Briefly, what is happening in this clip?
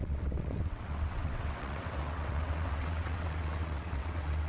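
Loud steady rush of wind and water on a boat under way, with a low rumble underneath.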